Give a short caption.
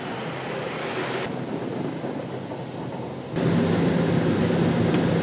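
Touchless automatic car wash jets spraying water and foam onto a car, heard from inside the cabin: a steady rushing hiss with a low machine hum.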